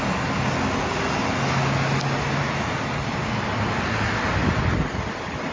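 Steady road-traffic noise with the low hum of vehicle engines running, easing a little near the end.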